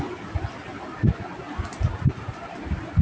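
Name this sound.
clicks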